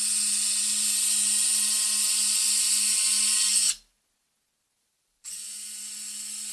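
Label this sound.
retract motor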